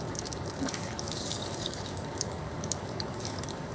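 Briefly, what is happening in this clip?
Battered tofu slabs frying in shallow oil in a pan, a steady sizzle.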